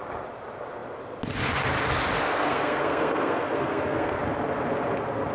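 A firework shell bursts overhead with one sharp bang about a second in. A long rumble follows and slowly fades, with a few faint pops near the end.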